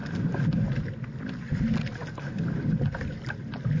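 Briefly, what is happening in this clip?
Water rushing past the hull of a double sculling shell under way.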